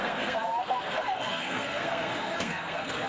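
A large crowd of men talking and shouting over one another, a dense, loud babble of voices with no single speaker standing out.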